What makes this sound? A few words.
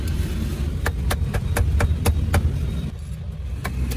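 traffic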